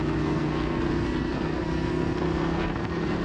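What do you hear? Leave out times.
Yamaha R1's crossplane inline-four running through a Toce aftermarket exhaust while riding, its note climbing slowly and steadily as the bike pulls.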